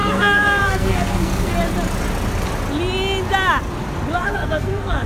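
Several high-pitched voices calling out in drawn-out, rising-and-falling cries, strongest near the start and about three and a half seconds in, over a steady low rumble of road traffic.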